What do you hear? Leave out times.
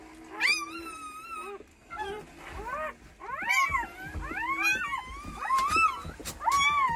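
Newborn Belgian Malinois puppies squealing.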